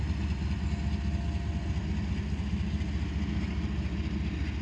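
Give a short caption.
Canadian Pacific GE ES44AC diesel-electric locomotive passing at close range with its engine running steadily under power.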